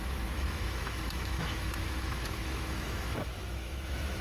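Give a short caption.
Garage noise: a steady low hum with a few sharp metal clicks.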